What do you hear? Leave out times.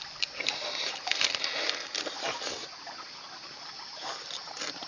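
Close-up eating sounds: roasted crab being bitten, cracked and chewed, in irregular wet, crunchy bursts with small clicks of shell. A steady high-pitched whine runs underneath.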